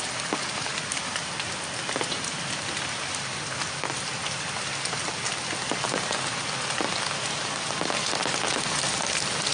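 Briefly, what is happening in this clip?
Steady rain.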